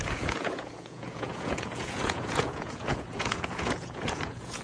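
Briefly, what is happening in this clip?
Plastic shrink wrap being pulled off a plywood shipping crate and crumpled, with irregular crinkling and rustling.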